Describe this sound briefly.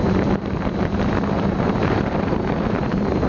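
DJI F450 quadcopter's electric motors and propellers running steadily in flight, recorded on board, a continuous buzzing hum.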